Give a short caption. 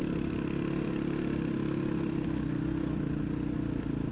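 ATV engine running steadily under way.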